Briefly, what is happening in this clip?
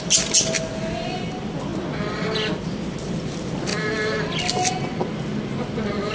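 A rooster making several short, throaty calls.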